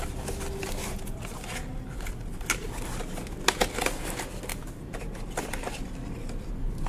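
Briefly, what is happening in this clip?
Small cardboard boxes being handled and opened by hand: scattered rustles, scrapes and light taps.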